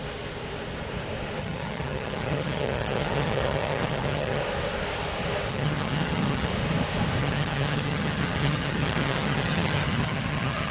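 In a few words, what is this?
jet engine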